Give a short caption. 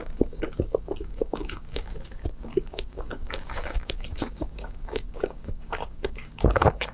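Close-miked eating of bibim noodles with crunchy vegetable and fruit toppings: crunchy bites and chewing.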